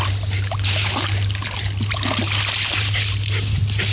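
A fox terrier splashing and wading in a shallow creek: water sloshing in many short, irregular splashes before the dog scrambles out onto the grassy bank near the end.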